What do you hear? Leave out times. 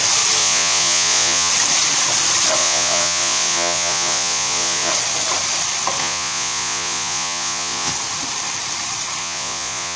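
Chili sauce and oyster sauce sizzling in hot oil in a non-stick wok while being stirred with a wooden spatula: a steady hiss that slowly dies down.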